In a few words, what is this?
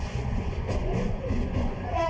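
train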